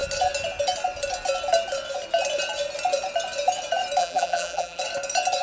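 Many bells on a moving flock of sheep clanking and jingling together in an irregular, overlapping jangle.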